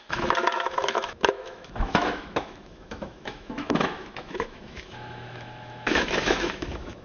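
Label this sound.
blender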